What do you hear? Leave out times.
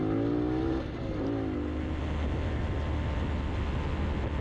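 Vintage Hodaka motorcycle's single-cylinder two-stroke engine running under way, heard from on the bike.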